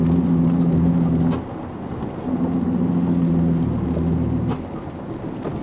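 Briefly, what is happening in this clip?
Truck engine pulling along a gravel road, with tyres crunching on the gravel.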